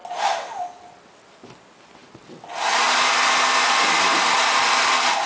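Hand-held hair dryer switched on for a moment, its motor pitch falling as it stops, then switched on again about two and a half seconds in, blowing steadily for about three seconds before it cuts off near the end.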